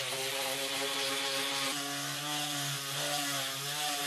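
Black & Decker mouse sander running steadily while sanding a flat wooden board: a constant motor hum with the scratchy hiss of the sanding pad on the wood, shifting slightly in pitch about one and a half seconds in.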